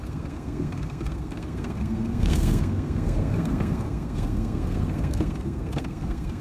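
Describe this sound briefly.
A Chevy 6.5-litre V8 turbo diesel in a dually pickup, heard from inside the cab, revving up and down as the truck is thrown around on snow.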